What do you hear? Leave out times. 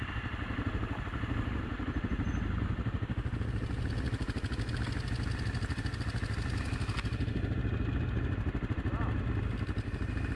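Honda CRF250 Rally's single-cylinder engine running as the bike rides a gravel forest track, with tyre and road noise.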